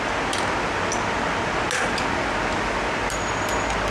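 A few sharp metallic clicks and clinks from a hand rivet tool being worked at a moped's steering head, the loudest about two seconds in and a small cluster near the end, over a steady background hiss.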